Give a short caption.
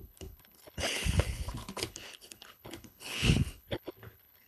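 Kitten's claws scrabbling and rasping on a sisal-rope scratching post.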